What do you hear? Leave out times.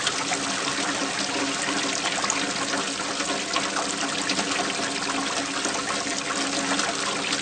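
Running water: a steady, unbroken rush and trickle.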